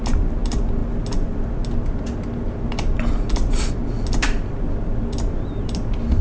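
Computer mouse clicking: a dozen or so quiet, irregularly spaced clicks over a faint steady hum.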